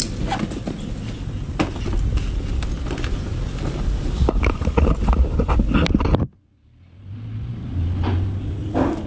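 Handling noise from a handheld camera, with rustling and clicking as things are packed into a scooter's under-seat compartment, over a steady low rumble. The sound cuts out almost completely for about half a second about two-thirds of the way through, then comes back.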